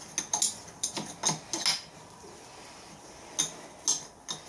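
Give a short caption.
Small metal engine parts clinking and clicking against each other and the cast-iron frame as they are fitted by hand, in irregular clusters of light knocks.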